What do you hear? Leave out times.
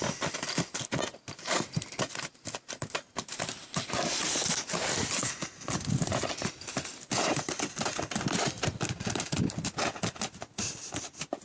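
Irregular crunching and scuffing steps on dry gravelly dirt, with scattered knocks, as a donkey foal trots after and nudges a plastic ball.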